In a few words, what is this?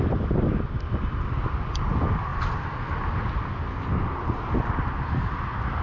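wind noise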